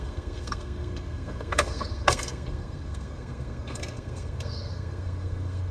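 A few light clicks and knocks of Ford C-Max lithium battery cells being shifted and pressed into place by hand, the two sharpest about one and a half seconds in, over a steady low hum.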